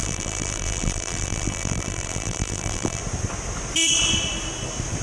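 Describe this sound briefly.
Low rumble of a motorbike and wind moving through a tunnel, with a steady high hiss.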